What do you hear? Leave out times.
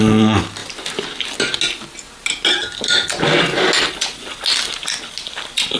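Close-miked chewing and biting of saucy beef strips, with wet mouth clicks and smacks.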